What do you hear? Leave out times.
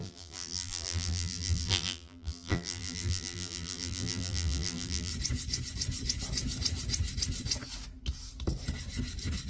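A steel Dnepr 650 tappet is rubbed in quick back-and-forth strokes on abrasive paper laid on a flat steel plate, a gritty scraping as its worn face is lapped flat.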